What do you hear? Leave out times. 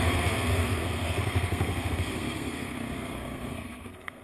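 Honda TRX450ER quad's single-cylinder four-stroke engine being ridden at speed with wind rushing over the microphone.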